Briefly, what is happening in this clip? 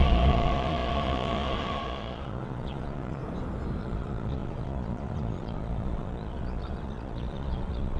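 Electric regional multiple unit passing close on the tracks: a loud rumble of wheels on rail with a motor whine that slides slowly down in pitch.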